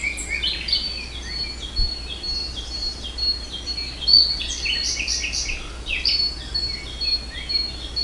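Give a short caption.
Several small birds chirping and singing in quick repeated notes.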